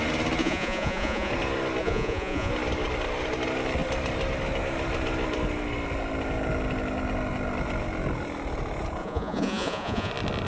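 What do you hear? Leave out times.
Small two-stroke dirt bike engine revving up and down repeatedly as it is ridden, its pitch climbing and dropping with the throttle.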